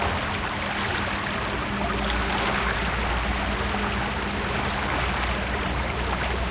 Waves gently breaking on lakeshore